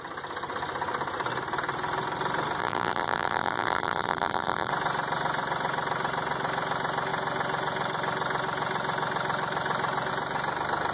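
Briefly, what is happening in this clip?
Farm tractor engine running steadily, its pitch shifting slightly a couple of times.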